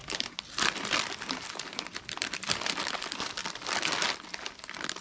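Foil chip bag of Cheetos crinkling irregularly as a hand handles it and rummages inside for chips.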